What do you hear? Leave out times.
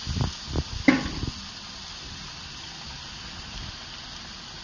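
Batter-coated green chilli dropped into hot oil for mirchi bajji.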